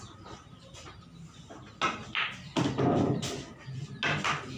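A pool cue strikes the cue ball about two seconds in, followed by several sharp clacks as the billiard balls collide over the next couple of seconds.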